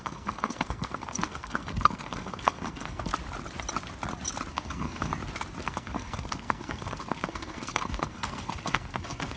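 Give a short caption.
Hooves of several horses walking on wet asphalt, a steady patter of many overlapping clip-clopping hoofbeats.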